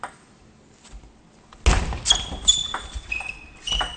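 Table tennis rally: sharp clicks of the ball off rackets and table, mixed with short high squeaks of shoes on the court floor. It opens with a second and a half of near silence, broken about two seconds in by one loud knock.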